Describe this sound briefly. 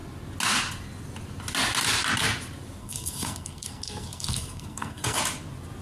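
Plastic snap-clips of a Dell Inspiron 3501's bottom cover clicking loose as the base panel is pried and lifted off, with a scatter of sharp clicks and snaps.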